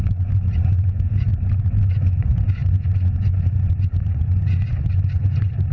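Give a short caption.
Mountain bike riding a dirt and gravel trail, heard through a GoPro Hero3+ on the bike: a steady low rumble of wind and rolling tyres, with short rattles and knocks as the bike goes over bumps.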